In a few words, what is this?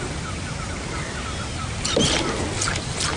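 fish splash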